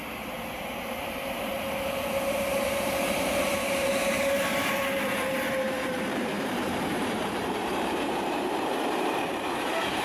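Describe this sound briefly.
Freight train of car-carrier wagons passing close by on the near track.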